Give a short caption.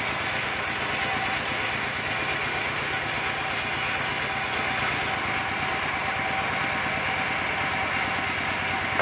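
Engine-driven circular saw ripping a coconut-wood plank: the engine runs steadily under a high, hissing cutting noise from the blade.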